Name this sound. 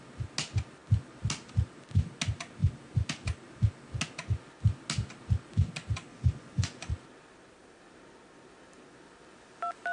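phone dialing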